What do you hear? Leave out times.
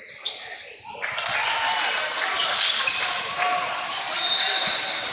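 Basketball game sound in a large, echoing gym: a basketball bouncing on the hardwood court under the talk of players and spectators.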